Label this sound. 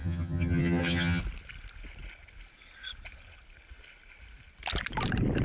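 water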